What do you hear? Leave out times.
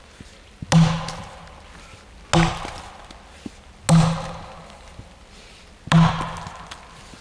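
Steel axe chopping into a large log, cutting scoring notches for hewing.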